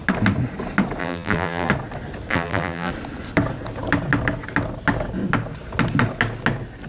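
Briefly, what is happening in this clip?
Chalk writing on a blackboard.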